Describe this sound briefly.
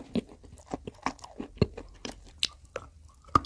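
Crunching and chewing of pieces of pressed Turkestan clay dipped in clay paste: dense crisp crackles as each bite breaks up between the teeth.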